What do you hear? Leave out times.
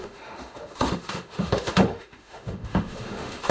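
A cardboard box being opened by hand: flaps pulled back and crumpled packing paper rustling, with irregular scrapes and knocks of cardboard.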